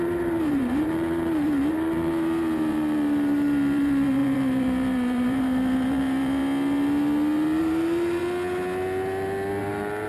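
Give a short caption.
2008 Yamaha YZF-R6's inline-four engine screaming at high revs under racing use.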